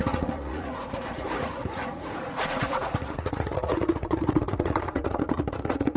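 Solo tombak (Persian goblet drum) played with fast finger strokes and rolls, a dense stream of rapid hits. A sharp accented stroke lands about two and a half seconds in.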